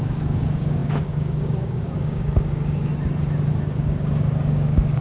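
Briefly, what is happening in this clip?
Motor scooter engine running steadily with an even low hum, with a few faint knocks over it.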